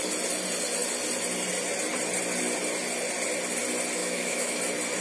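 Steady hum of an electric motor running without a break, a constant pitched drone over a hiss.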